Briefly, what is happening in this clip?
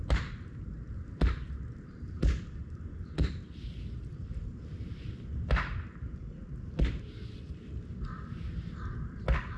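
About nine sharp chopping blows at uneven intervals, a hand tool striking wood.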